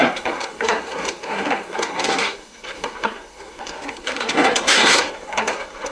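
Galvanised mop bucket's wringer being worked with a mop, its metal lever and press rattling and creaking in a string of uneven strokes. The loudest stroke comes about four and a half seconds in.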